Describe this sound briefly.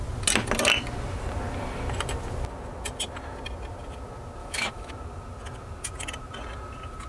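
Sprue cutters snipping plastic model-kit parts off the sprue tree: a series of irregular sharp clicks and snaps.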